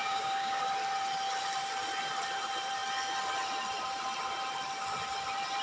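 Steady rushing noise of a river in spate, fast brown floodwater surging over the flooded ground. A faint steady high whine runs alongside and stops shortly before the end.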